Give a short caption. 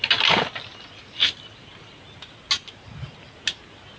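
Scattered clicks and knocks of hunting gear being handled and packed, about six in all.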